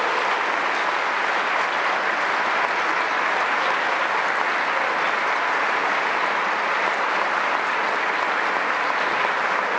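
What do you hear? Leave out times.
Large audience applauding steadily and heavily right after an orchestral and choral performance ends, the orchestra's last chord dying away in the first moment.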